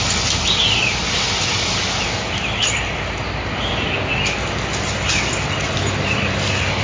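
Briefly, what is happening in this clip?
Outdoor ambience: a few short, scattered bird chirps over a low steady hum, with occasional faint clicks and rustles of dry leaves.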